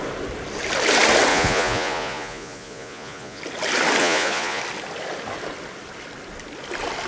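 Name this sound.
ocean waves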